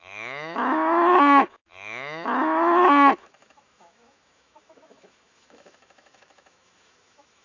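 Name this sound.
cow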